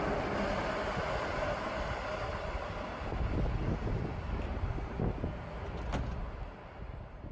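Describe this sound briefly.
Electric commuter train running past.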